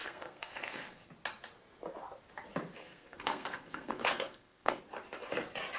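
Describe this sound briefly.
Small handling noises: light clicks, taps and brief crinkles as a plastic funnel is fitted into the mouth of a foil chemical pouch, ready to pour the bleach back.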